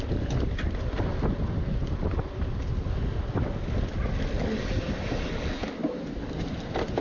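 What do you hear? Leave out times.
Wind buffeting the microphone over the rumble and clattering rattle of a mountain bike ridden fast on a rough trail, with many small clicks and knocks from the bike.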